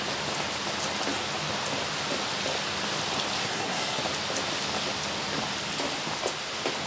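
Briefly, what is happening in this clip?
Steady rain falling: a dense, even hiss with scattered individual drop ticks, growing gradually softer over the stretch.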